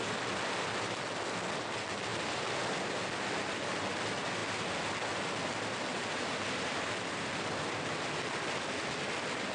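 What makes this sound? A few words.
firecrackers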